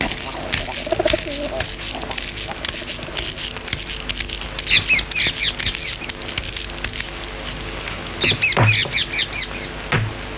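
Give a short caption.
Birds.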